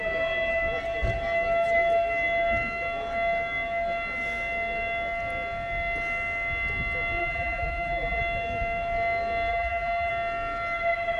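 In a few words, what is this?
siren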